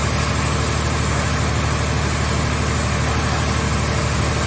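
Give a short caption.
Hydraulic car-scrap baler with grab crane running: a steady mechanical drone from its power unit and hydraulic pump, with a strong low hum.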